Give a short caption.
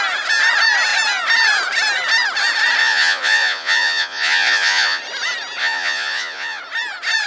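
A flock of gulls calling all at once.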